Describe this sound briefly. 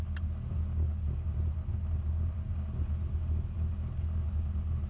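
BMW E30 320i's straight-six engine idling steadily, heard from inside the cabin as a low, even rumble.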